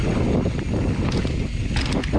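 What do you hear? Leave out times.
Mountain bike rolling fast down a dirt trail: tyres running over packed dirt, and the bike rattling and knocking over bumps, with wind rumbling on the microphone.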